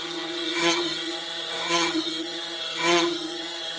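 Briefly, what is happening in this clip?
Milwaukee M12 cordless die grinder with a Pferd medium-hard grinding disc running on hot-rolled steel at about 10,000 RPM, giving a steady high motor whine with grinding rasp.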